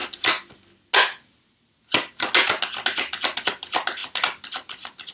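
A deck of Rider-Waite tarot cards being shuffled by hand: a quick run of soft card flicks and riffles, one sharper snap of the cards about half a second in, a short pause, then a longer run of rapid flicks.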